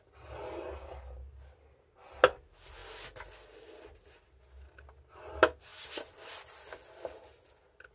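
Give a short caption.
Stylus drawn along black cardstock in the grooves of a scoring board: a series of short scraping strokes, with a few sharp clicks between them as the card is handled.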